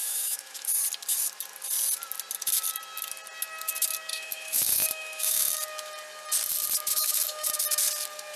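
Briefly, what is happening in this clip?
Hand tools clicking and scraping against metal engine parts.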